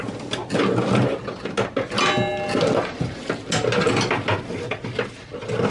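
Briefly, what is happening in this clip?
Power supply cables and plastic connectors handled inside a desktop PC's metal case: a steady run of clicks, light knocks and rustling as the leads are routed and plugged in, with a couple of brief squeaks.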